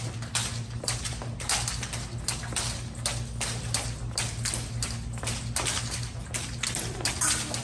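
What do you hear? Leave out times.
Épée bout: irregular metallic clinks of blades and quick footsteps on the fencing piste.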